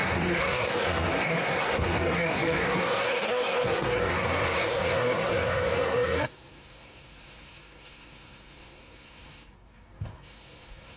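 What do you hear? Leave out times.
A small fan-driven electric motor running steadily with a high whine, loud and even.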